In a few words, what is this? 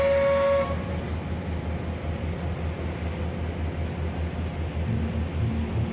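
ship whistle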